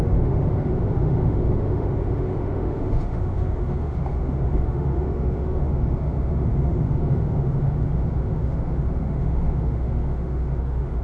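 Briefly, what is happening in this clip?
2020 Honda Fit's 1.5-litre four-cylinder engine running while the car is under way, over steady road and tyre noise.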